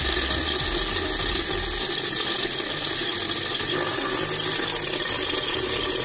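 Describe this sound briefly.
Small single-cylinder hot-air Stirling engine model running steadily on an alcohol burner.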